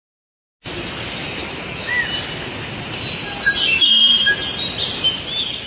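Several small birds chirping and calling over a steady outdoor noise background; it starts about a second in and fades out near the end.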